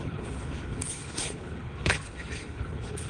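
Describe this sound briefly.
Air conditioner running steadily, a low hum that is 'blasting'.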